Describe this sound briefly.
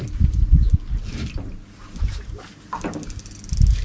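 Fishing reel being cranked in and clicking while a hooked fish is played, with scattered knocks and clatter of gear handled in an aluminium boat.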